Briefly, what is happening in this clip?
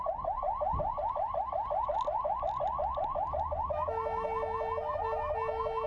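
Fire-service emergency siren on a Peugeot Boxer light rescue vehicle, heard from inside the cab while driving on emergency signals. It begins as a fast warble.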